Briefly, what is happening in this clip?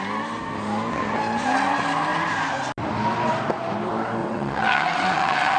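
Nissan 350Z drifting, its engine revving up and down through the slides over loud tyre squeal.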